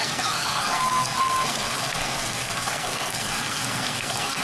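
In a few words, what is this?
water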